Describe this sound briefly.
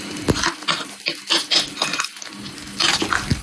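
Metal spoon stirring thick wet henna paste in a glazed ceramic bowl, with irregular squelches, scrapes and clicks as the spoon knocks against the bowl.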